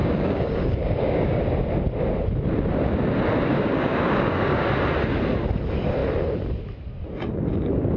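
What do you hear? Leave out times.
Wind rushing over an action camera's microphone during a tandem paraglider flight.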